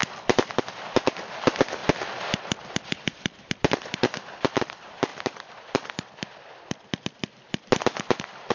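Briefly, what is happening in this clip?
A multi-shot firework cake (barrage box) firing: a rapid, irregular string of sharp launch pops and bursting bangs, with fizzing crackle between the shots.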